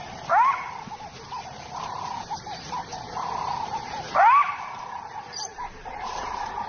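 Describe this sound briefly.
Side-striped jackal giving alarm barks.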